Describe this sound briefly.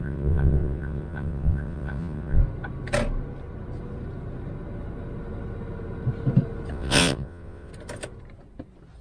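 2006 Ford Focus 100 bhp petrol engine running at low speed, heard from inside the cabin.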